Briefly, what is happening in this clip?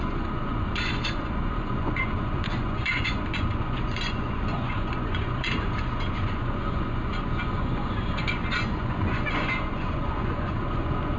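Car engine and road noise from a vehicle driving slowly along a street, a steady low rumble.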